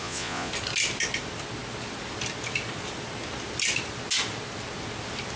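Clothes hangers clicking against a wire closet rod as garments are pushed along it: a few short, sharp clicks, loudest about half a second in and again around three and a half seconds in.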